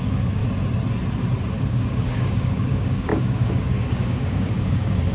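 Steady low rumble of motor traffic, with one brief squeak a little over two and a half seconds in.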